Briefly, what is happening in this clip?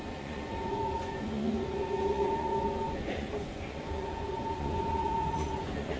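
Cabin noise of a moving SMRT C151 metro train.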